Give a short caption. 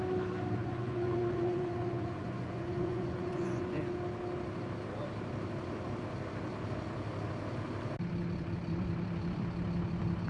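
Car engines running steadily, with a constant background of wind and crowd noise.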